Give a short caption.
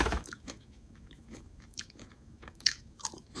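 Crunching of Harvest Snaps baked pea crisps: dense crackles that come in several spells with quieter gaps between them.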